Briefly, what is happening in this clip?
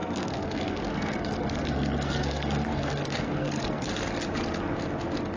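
Plastic ice cream bar wrapper crinkling and crackling as it is pulled open and the bar is slid out, over a steady hum.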